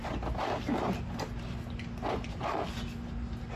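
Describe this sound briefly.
Dog licking and nosing out an empty plastic food bowl.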